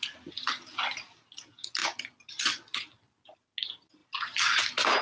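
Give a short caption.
Handling noise from a covered camera being moved about.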